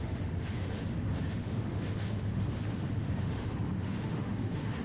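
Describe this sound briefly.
Norfolk Southern double-stack intermodal freight cars rolling past close by, with a steady rumble and clatter of wheels over the rails.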